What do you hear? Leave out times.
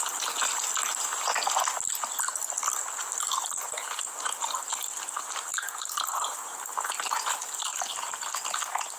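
Close-miked eating sounds: wet slurping and chewing of cheesy noodles in a thick cream sauce, full of small sticky mouth clicks.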